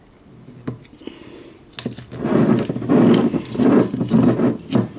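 Cork stopper of a whisky bottle being twisted and worked out of the neck: a couple of seconds of loud rubbing and creaking, with a few sharp clicks and a last click about five seconds in.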